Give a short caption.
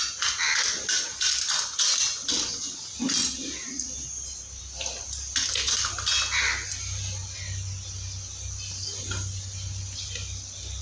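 Indian peafowl's beak pecking in a small metal tin.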